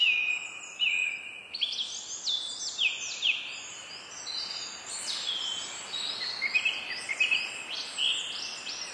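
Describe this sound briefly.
Many songbirds singing and calling at once: a dense woodland chorus of overlapping chirps and trills.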